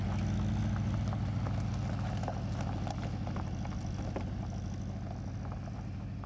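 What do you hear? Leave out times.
Air-cooled flat-four engine of a Volkswagen Beetle running steadily as the car drives by on gravel, with tyres crackling over loose stones.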